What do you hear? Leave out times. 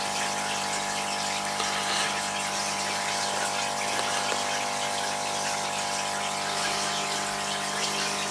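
Aquarium filter running: a steady rush of water with a constant hum underneath.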